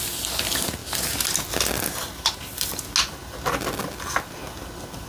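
Clear plastic film on a diamond painting canvas crinkling and rustling under hands, with scattered small clicks.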